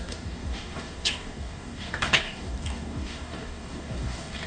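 Mouth sounds of eating a mussel: it is sucked from its shell, then chewed quietly with a few short, wet smacks, the loudest about two seconds in.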